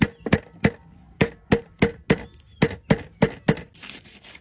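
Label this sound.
pestle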